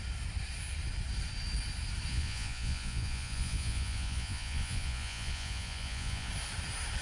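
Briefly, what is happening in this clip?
BAe 146-200's four Lycoming ALF 502 turbofans running at taxi power as the airliner taxis and turns: a steady high whine over a deep rumble.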